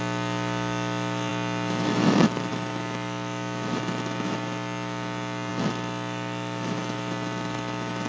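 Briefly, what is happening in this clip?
Loud, steady electrical mains hum and buzz with many overtones and no speech, with a few brief noisy swells.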